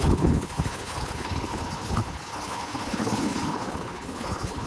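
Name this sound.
motorcycle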